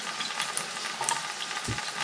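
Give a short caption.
A thin stream of tap water running into a kitchen sink, spattering with many small irregular splashes as a cat paws at the stream.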